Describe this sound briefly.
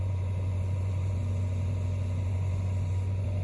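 2020 John Deere 85G excavator's diesel engine running steadily, with a few sharp metallic clanks from the machine.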